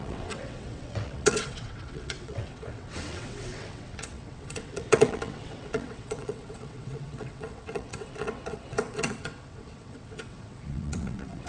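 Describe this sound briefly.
A hand screwdriver driving screws through rubber corner bumpers into a metal receiver case: faint scattered clicks and scrapes, with a few sharper knocks.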